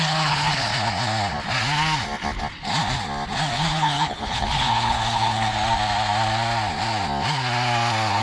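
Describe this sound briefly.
Chainsaw sawing through a large tree trunk in a felling cut, its engine pitch rising and dipping under load.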